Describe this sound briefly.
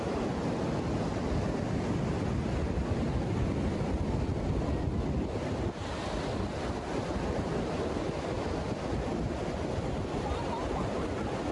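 Ocean surf breaking and washing up the sand in a steady rush, with wind buffeting the microphone.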